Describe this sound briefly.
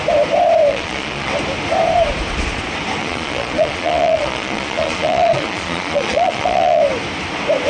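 Three-month-old Malaysian-strain spotted doves cooing: a steady run of short arching coos, one after another and at times overlapping, from several birds.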